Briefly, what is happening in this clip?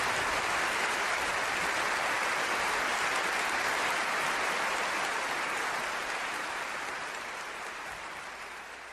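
The final chord of an orchestral piece dies away.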